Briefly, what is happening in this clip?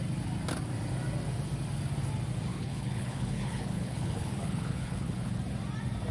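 A steady low engine hum, with children's voices chattering over it.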